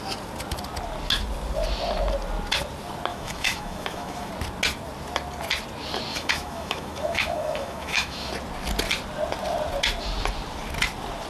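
Carving knife taking cuts from a blank of nectarine wood: a crisp snap about once a second as each shaving comes off, about a dozen in all.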